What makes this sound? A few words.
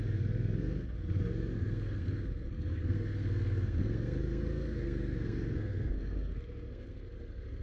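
motorcycle engine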